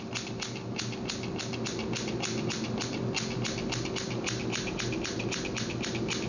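Scissors snipping rapidly into the twisted ends of a curly wig, about four even snips a second, point-cutting the ends so they are not blunt.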